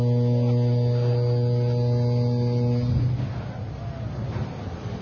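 A ship's horn sounding one long, loud, steady blast that cuts off about three seconds in, leaving a mixed noisy background.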